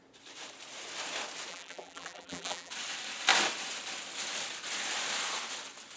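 Plastic packaging bag crinkling and rustling as a boxed speaker wrapped in it is lifted out of styrofoam packing and handled, with one sharper crackle about three and a half seconds in.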